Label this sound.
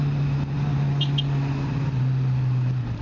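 motorcycle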